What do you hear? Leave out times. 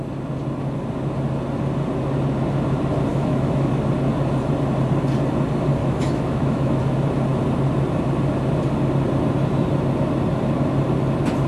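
Diesel railcar's engine idling, heard inside the passenger cabin while the car stands at a platform: a steady low hum with a few light clicks.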